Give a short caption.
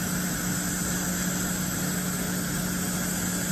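DMG Mori DMU 125 monoBLOCK 5-axis machining center running with a steady hum and hiss, a constant tone underneath, as its table traverses under a dial test indicator.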